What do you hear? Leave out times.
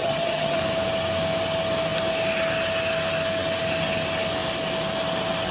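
Carpet shampooer's suction motor running steadily with a constant whine, its hand tool sucking water up from the carpet.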